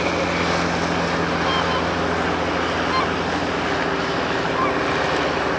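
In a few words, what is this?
gull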